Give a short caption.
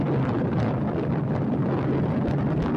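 Motorcycle riding along at a steady speed: the engine's steady hum buried under heavy wind noise buffeting the microphone.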